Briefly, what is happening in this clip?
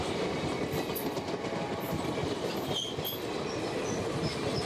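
ICF-built multiple-unit passenger train passing close by, its wheels clattering on the rails with many sharp clicks.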